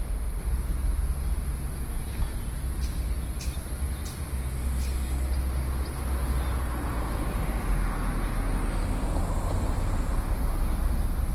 接天宮, 頭城鎮外澳里 - In the temple
In the temple, Very hot weather, Traffic Sound